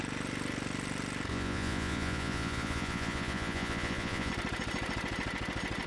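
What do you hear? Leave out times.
Kohler Magnum 8 single-cylinder engine on a Troy-Bilt tiller running steadily at idle with even firing pulses.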